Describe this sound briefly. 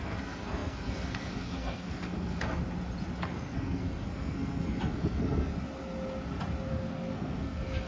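Sumitomo SH250-6 hydraulic excavator's diesel engine running steadily under working load as it digs and swings, with scattered clanks and knocks from the bucket and from dirt dumped into a dump truck's bed.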